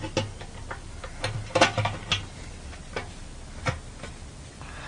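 Irregular clicks and light taps from the fuel pump module of a Harley-Davidson Softail being handled and worked into the fuel tank opening, about ten in all, bunched near the start and about two seconds in.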